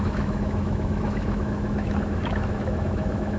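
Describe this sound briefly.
Steady low boat-engine drone with a constant hum, holding level throughout, with a few faint scattered ticks.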